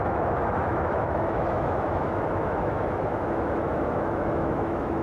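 Boeing 747-8's four GEnx turbofan engines rumbling as the jet rolls out on the runway after landing, the noise slowly fading as it slows. A faint steady tone joins the rumble from about halfway.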